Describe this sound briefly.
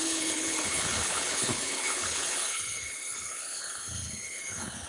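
Electric hand mixer running steadily.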